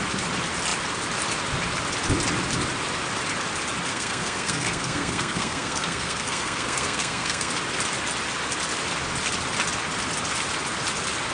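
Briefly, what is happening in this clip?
Steady rain, an even hiss with scattered sharp drop ticks.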